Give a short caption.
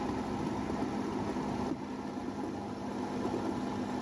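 Motorcycle engine of a motorodillo, a handmade rail trolley, running under way along the track.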